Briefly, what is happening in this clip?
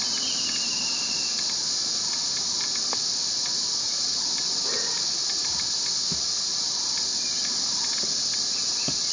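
Steady high-pitched chorus of insects, with a few short bird whistles.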